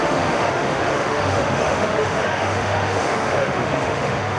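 Steady hubbub of a crowd chattering in a large exhibition hall, with a low hum running underneath.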